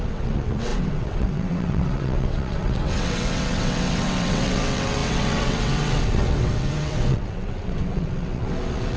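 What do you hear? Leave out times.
Spec E30 race car's BMW 2.5-litre inline-six heard from inside the cabin under hard acceleration, engine pitch climbing steadily with each pull and dropping back a few times at gear changes or lifts, over constant wind and road noise.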